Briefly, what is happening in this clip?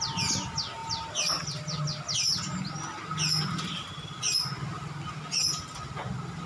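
Small birds chirping over and over in quick falling notes, above a low steady hum from the slowly approaching train.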